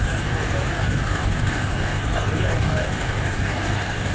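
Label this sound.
crane engine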